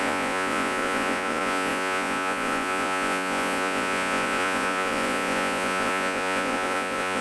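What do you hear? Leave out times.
Soybean cracking and dehulling machine running steadily: a constant mechanical hum with the dense rattle of cracked soybeans streaming down its chute.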